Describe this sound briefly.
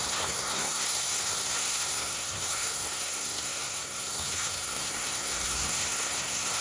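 Watery chili-and-basil sauce sizzling and simmering in a nonstick wok just after a splash of water.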